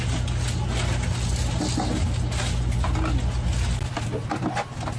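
Plastic toy kitchen pieces clicking and knocking as they are handled, a few scattered taps with a small cluster near the end, over a steady low hum that cuts out about four seconds in.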